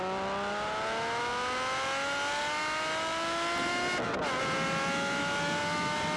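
2007 Porsche Cayman S's 3.4-litre flat-six, heard close to the tailpipes through its custom de-catted exhaust, pulling hard with the revs climbing steadily. About four seconds in, a quick upshift briefly drops the revs, then it climbs again through the next gear.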